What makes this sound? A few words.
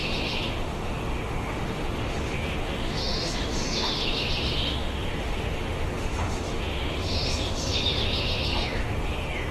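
bird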